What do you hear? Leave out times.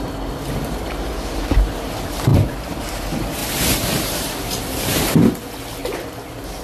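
Floodwater inside a flooded shop sloshing and trickling as someone wades slowly through it, with about six sudden thumps.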